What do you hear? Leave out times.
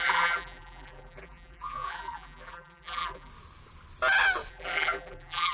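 Flock of common cranes calling at their roost: a string of separate trumpeting calls, some louder and nearer, others fainter.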